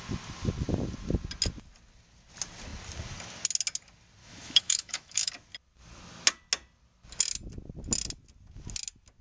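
Ratcheting wrenches clicking in short runs, with pauses, as nuts on a car's front suspension are turned, after a few dull knocks near the start.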